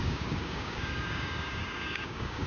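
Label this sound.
wind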